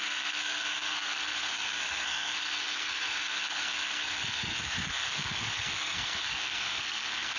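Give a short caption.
Makita-bodied percussive massager (a modified power tool) running steadily while pressed against a person's upper back and shoulder.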